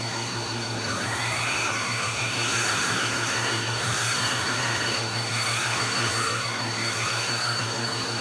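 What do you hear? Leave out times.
Bissell PowerForce upright vacuum cleaner running through its hose and handheld brush tool on upholstery: a steady motor hum and whine.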